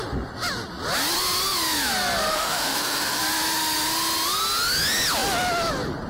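FPV racing drone's brushless motors and propellers whining loudly, the pitch rising and falling with the throttle. It drops away briefly twice, soon after the start and near the end, then comes back.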